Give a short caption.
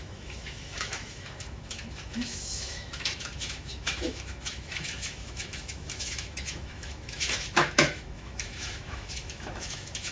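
Puppy playing with plush toys hung on a string: scattered taps, scrabbles and knocks of paws and toys on cardboard.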